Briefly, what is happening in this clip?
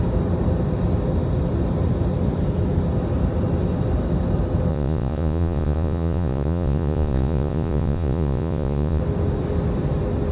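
Jet airliner cabin noise heard at a window seat in flight: a steady engine drone and airflow rumble with a faint steady hum.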